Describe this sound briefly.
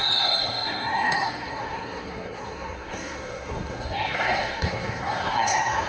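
Indoor volleyball rally on a hardwood gym floor.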